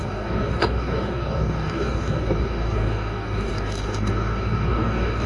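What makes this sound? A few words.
beehive equipment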